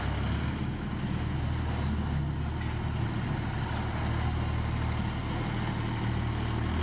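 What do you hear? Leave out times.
Engine of a Wolwa 3-ton road roller running steadily as the roller drives along.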